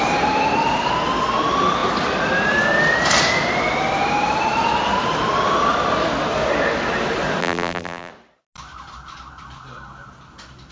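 Emergency vehicle siren wailing, its pitch rising slowly and dropping back about every three seconds, over street noise. It fades out about eight seconds in, leaving only a faint, much quieter background.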